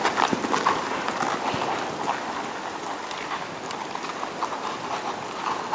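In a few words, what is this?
horse hooves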